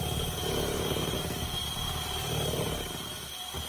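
Electric hand mixer running at speed, its twin beaters whipping double cream toward stiff peaks. A steady high motor whine sits over a churning, slapping sound from the cream.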